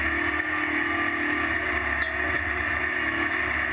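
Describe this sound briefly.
Tractor's diesel engine running steadily under load while towing an earthmoving scraper, heard close up with no break or change in pitch.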